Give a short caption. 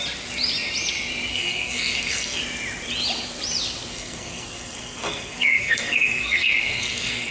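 Flat metal spatula stirring and scraping vegetables around a kadhai, in clusters of quick scrapes with occasional sharp knocks of the spatula against the pan, over a low frying sizzle.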